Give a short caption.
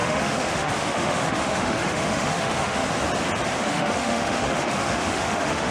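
Fast-flowing rocky creek rushing over small cascades: a steady, unbroken rush of water.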